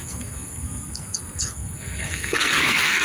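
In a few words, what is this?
birds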